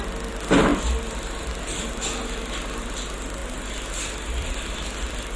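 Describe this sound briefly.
Bitter gourd slices frying in hot oil in an aluminium kadai, stirred with a metal slotted spoon, with a steady sizzle.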